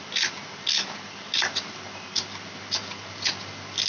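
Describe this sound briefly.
Kitchen knife slicing shallots on a wooden cutting board.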